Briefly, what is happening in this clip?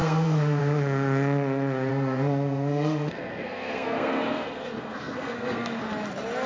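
Peugeot 208 rally car engine, first idling with a few blips of the throttle.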